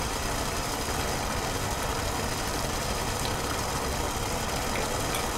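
Water heating in a stainless steel saucepan on a stovetop, short of a full rolling boil: a steady hiss and low rumble as small bubbles form on the pan's bottom, with a couple of faint ticks.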